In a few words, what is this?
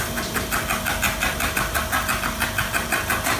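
felting needle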